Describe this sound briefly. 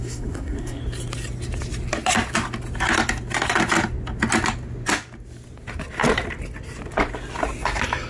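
Hard plastic parts of a Bissell CleanView upright vacuum being handled, with scattered clicks, rattles and knocks from its housing, filter covers and dust cup.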